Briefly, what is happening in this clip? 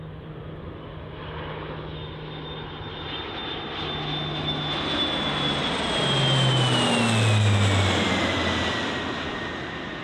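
Lockheed C-130 Hercules four-engine turboprop flying past low.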